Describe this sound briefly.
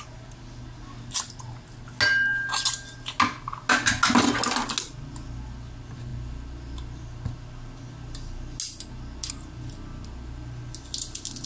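Yellow plastic hand-held lemon squeezer worked over a ceramic bowl: scattered plastic clicks and clatter with lemon juice dripping into the bowl.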